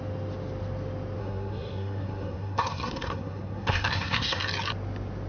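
Metal spoon stirring a thick spice-and-oil marinade in a bowl, scraping and splashing in two short bursts about two and a half and three and a half seconds in, over a steady low hum.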